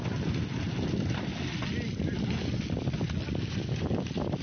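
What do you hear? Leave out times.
Wind buffeting the microphone, a heavy uneven low rumble, with people talking in the background.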